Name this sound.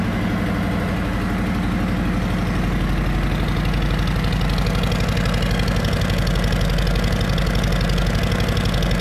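motorcycle engine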